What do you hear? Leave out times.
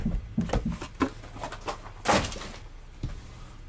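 Cardboard trading-card boxes and packs being handled and opened by hand: scattered taps, clicks and rustles, with a few firmer thumps.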